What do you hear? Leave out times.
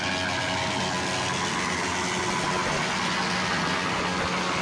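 Several motorcycle engines revving together in a loud, continuous din, their pitch rising and falling.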